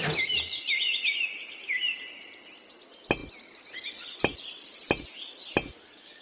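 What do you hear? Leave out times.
Small birds chirping and twittering continuously.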